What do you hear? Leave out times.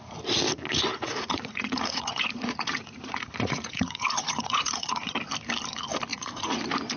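Close-miked eating of pork belly kimchi stew: wet chewing, slurping and mouth sounds, with spoon scrapes against the bowls.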